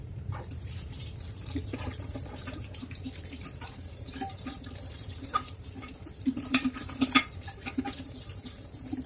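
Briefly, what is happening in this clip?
Kitchen tap running into a stainless steel sink as an enamel kettle is washed and rinsed. A few sharp knocks of the kettle against the metal sink cut through the water.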